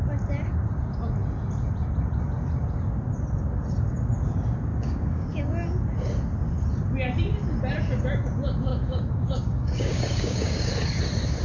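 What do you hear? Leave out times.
Outdoor ambience dominated by a steady low rumble of wind on the phone's microphone, with faint distant voices.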